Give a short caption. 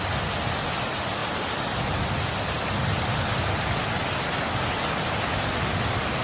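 Storm rain and wind making a steady, even hiss.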